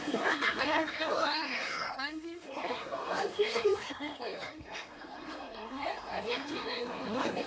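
A crowd of children chattering and calling out over one another, high young voices mixed with some adult talk.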